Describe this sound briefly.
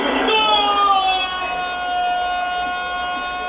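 Football commentator's goal call: a few excited shouted syllables.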